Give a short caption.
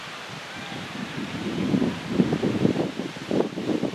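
Wind buffeting the microphone in irregular gusts.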